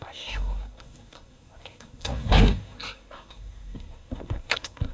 Boulaur - Ulysse and the storm
avec mon fils enregistrant un orage dans la campagne
Zoom h4 / micro oreillettes soundman
Boulaur, France